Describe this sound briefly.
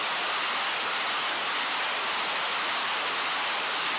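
Continuous rushing roar of a salvo fired by a line of truck-mounted multiple rocket launchers.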